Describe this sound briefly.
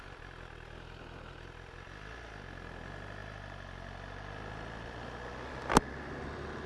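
BMW S1000RR inline-four engine running at low revs as the motorcycle pulls away slowly, its note stepping in pitch a few times.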